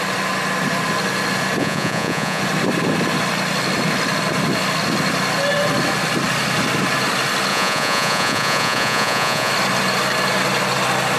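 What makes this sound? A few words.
diesel locomotive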